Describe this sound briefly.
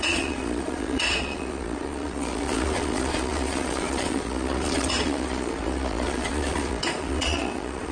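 A steel spoon stirring and scraping thick masala in a stainless steel pot, with a few sharp metal clinks of the spoon against the pot.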